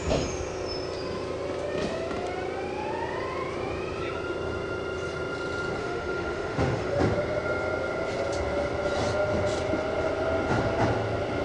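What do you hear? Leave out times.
Kintetsu electric train accelerating away.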